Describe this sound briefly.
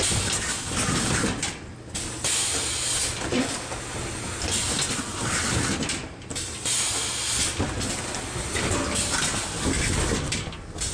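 Automatic case-forming and taping machine cycling: bursts of compressed-air hiss from its pneumatic cylinders and knocks from the mechanism over a steady motor hum.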